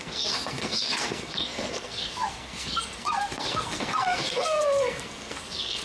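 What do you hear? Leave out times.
A litter of puppies squeaking and whining over the scuffling and rustling of their play.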